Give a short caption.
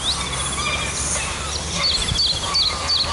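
Birds calling around a pond.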